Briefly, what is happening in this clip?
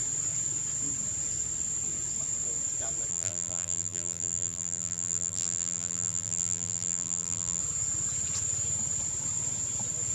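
Steady high-pitched insect drone, one unbroken tone, over a continuous low rumble, with a few faint clicks.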